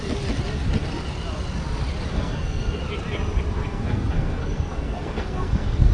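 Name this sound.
wind noise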